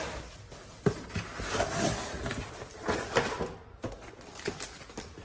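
Cardboard packaging being handled on a wooden desk: a knock about a second in as a box is set down, then short scraping and rustling as the flaps of a cardboard box are opened and the contents shifted.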